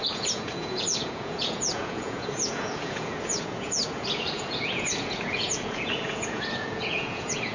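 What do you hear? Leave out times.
Wild turkey poults peeping.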